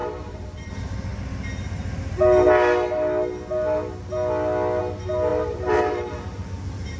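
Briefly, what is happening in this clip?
Amtrak P42 Genesis diesel locomotive running past with a steady low engine rumble.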